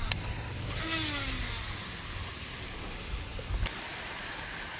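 Baitcasting reel on a cast: the spool whirs with a falling pitch as the line pays out. A sharp click comes near the end.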